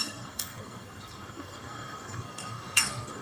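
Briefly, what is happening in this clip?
A metal spoon and fork clinking and scraping against a ceramic plate while eating, in a handful of irregular taps.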